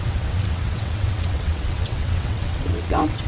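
A few faint clicks of metal leash and collar hardware being handled, over a low steady rumble.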